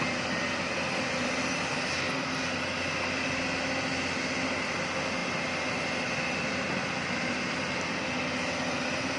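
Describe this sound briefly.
Hyundai crawler excavator's diesel engine running steadily with a constant hum while the machine digs and swings its arm and bucket.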